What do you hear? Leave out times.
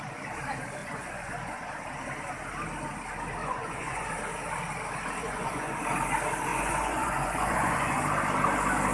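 JCB backhoe loader's diesel engine running as it wades through a fast-flowing flooded river, mixed with the rush of the water.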